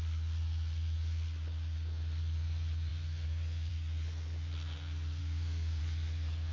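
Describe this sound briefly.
High-pressure washer running steadily, with a low drone from its motor and pump under the hiss of the jet blasting moss and lichen off roof tiles.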